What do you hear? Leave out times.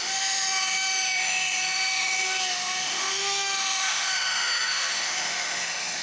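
Handheld electric wood router running while cutting a rabbet for the glass along the back of a wooden window frame.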